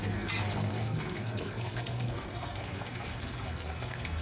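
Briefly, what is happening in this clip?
Steady sound of running water.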